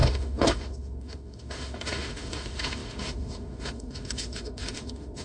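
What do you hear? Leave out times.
Crunching and chewing of a crispy fried taco shell, with small scrapes and rustles of a styrofoam clamshell box being handled.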